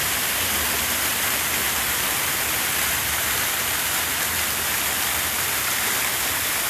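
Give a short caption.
Water-curtain fountain: a steady, even rush of falling, splashing water.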